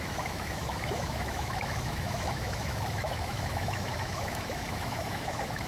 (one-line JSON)
{"title": "Meramec River Gravel Bar, Meramec Township, Missouri, USA - Riffle", "date": "2020-09-26 13:55:00", "description": "Sounds of a riffle from a gravel bar in the Meramec River.", "latitude": "38.53", "longitude": "-90.57", "altitude": "127", "timezone": "America/Chicago"}